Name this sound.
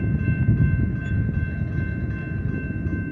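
train horn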